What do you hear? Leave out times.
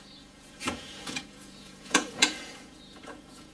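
Hands working at the bottom radiator hose and its worm-drive (Jubilee) hose clamp: scattered light clicks, knocks and rubbing.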